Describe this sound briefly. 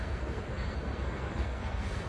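Ohio Central freight train's cars rolling past: a steady, continuous rumble of wheels on rail.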